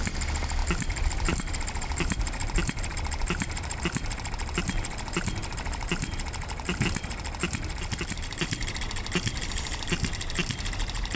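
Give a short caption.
RETROL & OKMO B01 Ball Top model engine, a 3.6cc water-cooled single-cylinder four-stroke hit-and-miss petrol engine, running.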